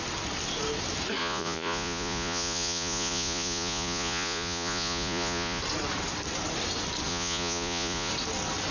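Potato pancake batter frying in clarified butter in a pan: a steady sizzle, with a few short knocks about one and a half seconds in and again near the end.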